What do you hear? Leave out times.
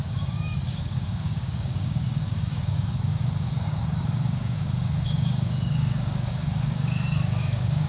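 Outdoor ambience.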